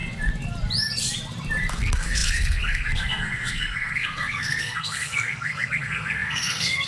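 White-rumped shama (murai batu) singing a fast, unbroken run of varied chirps and whistled notes, with other songbirds overlapping it. A low rumble runs underneath, heaviest about one and a half seconds in.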